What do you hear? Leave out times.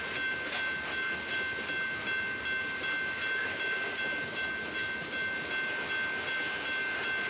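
Freight train of tank cars rolling past at steady speed: a continuous rumble of wheels on rail with faint clacks, and a steady high-pitched tone held over it.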